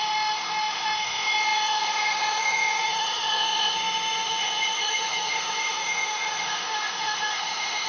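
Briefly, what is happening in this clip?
Four 30-inch Windy Nation linear actuators, wired together, running in unison to lower a van bed platform: a steady electric-motor whine made of several tones.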